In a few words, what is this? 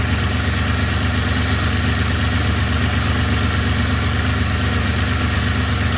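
air compressor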